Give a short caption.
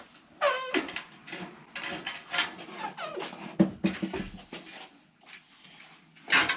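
A vintage Hercules bicycle being lifted off a workshop repair stand and handled: irregular metal clattering and clicks.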